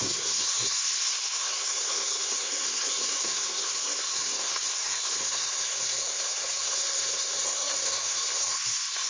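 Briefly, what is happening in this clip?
Small pieces of beef sizzling steadily in hot oil in a stainless steel pot.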